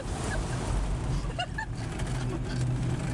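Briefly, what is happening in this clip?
A vehicle driving fast on a wet, muddy dirt road, heard from inside the cab: steady engine and tyre rumble.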